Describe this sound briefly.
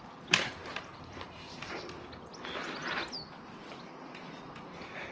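ENGWE Engine Pro 2.0 e-bike's folding frame being swung shut by hand.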